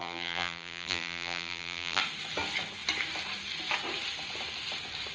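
Spatula stirring jackfruit seed pepper fry in a kadai: steady sizzle of the masala frying, with a few sharp scrapes and knocks of the spatula against the pan.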